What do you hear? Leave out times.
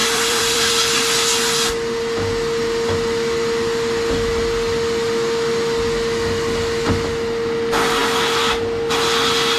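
Sandblasting cabinet in use: the blast gun hisses in bursts as media is blasted over a small finned part, over a steady motor hum.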